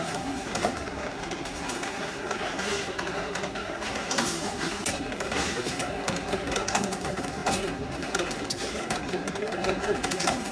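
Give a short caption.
Mechanical power press running with a steady hum while punching sheet-steel pieces, with sharp metallic knocks of the strokes at irregular intervals.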